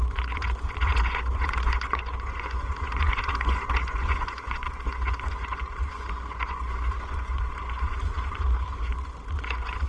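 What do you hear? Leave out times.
Mountain bike rolling along a dirt singletrack, heard from a camera mounted on its handlebar: a steady low rumble with frequent short knocks and rattles as the bike goes over the rough ground.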